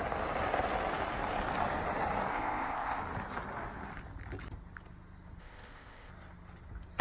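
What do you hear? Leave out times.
Toyota Sienna minivan driving slowly past on a gravel driveway.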